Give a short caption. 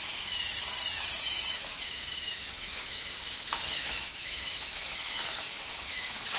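LEGO Mindstorms NXT robot's servo motors and gear trains whirring as it drives and steers along a line, the whine wavering in pitch as the motors speed up and slow down, with a few louder stretches.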